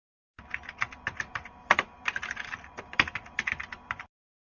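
Rapid, irregular clicking like typing on a keyboard, starting about half a second in and stopping abruptly about a second before the end.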